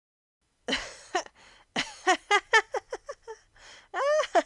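A voice laughing in quick repeated syllables, starting about a second in, with a longer rising-and-falling sound near the end.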